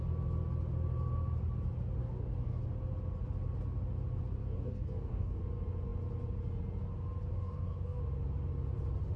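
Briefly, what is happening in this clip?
Inside the cabin of a 2010 New Flyer DE40LFA diesel-electric hybrid bus cruising at speed: a steady, loud low rumble of its Cummins ISL diesel engine and the road, with a faint whine over it that wavers slightly in pitch.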